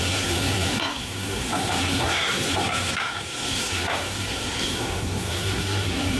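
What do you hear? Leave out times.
Farro and forbidden rice sizzling in duck fat in a cast iron skillet while a spoon stirs them, knocking sharply against the pan a few times.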